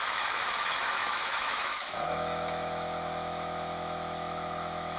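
Pressurised water jetting out of a drain fitting on an air compressor tank after a hydrostatic pressure test, a steady hiss of spray. About two seconds in there is a click, and a steady hum starts and carries on under the weaker hiss.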